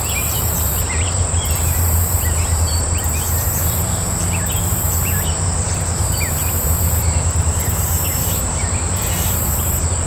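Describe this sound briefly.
Outdoor garden ambience: insects trilling steadily at a high pitch with a regular pulse, over a low steady rumble, with scattered faint short chirps.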